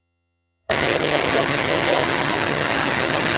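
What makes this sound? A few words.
weir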